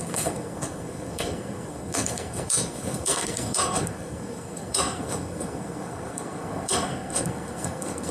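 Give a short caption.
Light, sharp mechanical clicks and ticks in irregular clusters of a few at a time, from small parts at the mini dirt bike's handlebar being worked while the brake is set up.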